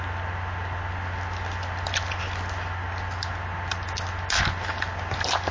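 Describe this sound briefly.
Foil wrapper of a trading-card pack crinkling and tearing as gloved hands open it: a few faint crackles.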